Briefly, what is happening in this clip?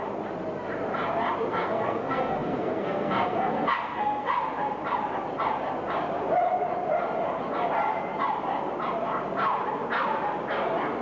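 Staffordshire Bull Terriers barking and yapping again and again over the steady chatter of a crowd.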